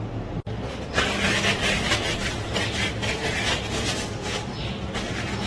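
After a brief cut-out of the sound, a paper towel rustles and rubs in irregular strokes while a disassembled sub-ohm vape tank part is wiped dry of leftover e-liquid.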